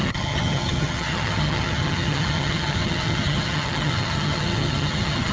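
Bambu Lab 3D printer running mid-print, its motors and fans making a steady low whirring with uneven swells as the print head moves. The sound drops out for an instant just after the start.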